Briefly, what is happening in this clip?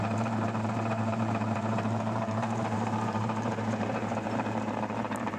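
Skid steer engine running steadily.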